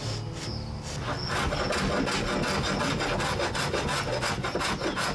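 Hand rasp filing wood in rapid back-and-forth strokes, fairing wooden boat framing down to shape. The strokes start about one and a half seconds in and stop a second before the end.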